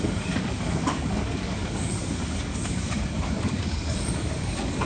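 SNCF 140 C steam locomotive and its tender, heard from close by: a steady low rumble with a few faint, irregular knocks.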